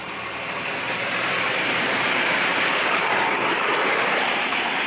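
A vehicle passing on a wet road: its tyre hiss swells to a peak about three and a half seconds in, then eases off.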